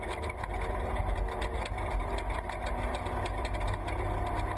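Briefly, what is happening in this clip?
Class 3 off-road race truck driving fast on a dirt track, heard from inside the cab: the engine runs under load while the body rattles and knocks over the rough ground.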